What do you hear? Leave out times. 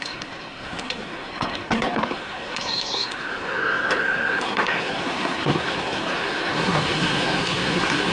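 Sharp metallic clicks and clanks of a stainless pressure cooker's lid and latch clamps being handled.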